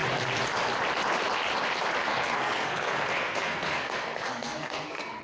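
Audience applauding, a crowd of hands clapping that thins out and dies away near the end.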